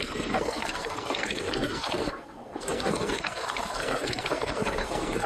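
A chunk of chaga fungus rubbed rapidly back and forth along a V-groove in a wooden stick, making a continuous scratchy scraping of fire-plow strokes meant to build friction heat for an ember. The strokes break off briefly a little under two and a half seconds in, then carry on.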